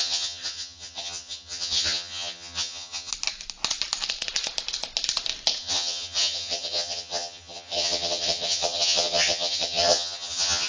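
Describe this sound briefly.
Long fingernails tapping rapidly on a painted skull-shaped pot, a dense run of quick sharp clicks with short pauses.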